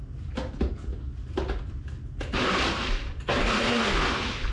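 Nutribullet blender blending melted butter and roasted garlic, run in pulses. A few light clicks come as the cup is seated on the base. The motor starts about halfway in, stops for a moment, then runs again.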